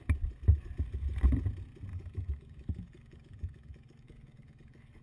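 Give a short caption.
Dirt bike engine revving up and down as it climbs a rough trail.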